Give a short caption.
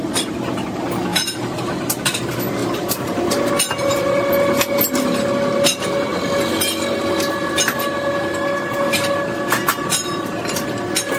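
Metal clanks and knocks as the heavy steel door of a hose-vulcanizing autoclave is closed and its rim clamps and bolts are tightened by hand.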